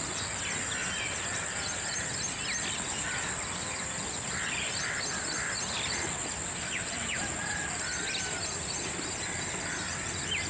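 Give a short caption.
Rural outdoor ambience: small birds chirping on and off over a steady high-pitched hum.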